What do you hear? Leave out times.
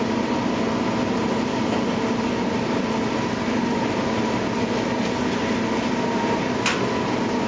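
Onboard sound of a 2000 New Flyer C40LF CNG city bus running, its Detroit Diesel Series 50G natural-gas engine and drivetrain giving a steady drone with a thin steady whine.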